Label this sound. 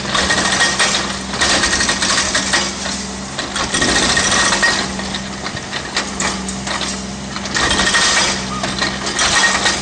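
hydraulic breaker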